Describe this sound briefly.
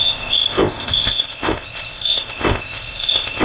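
Night-time crickets chirping in short repeated pulses over a faint steady insect trill.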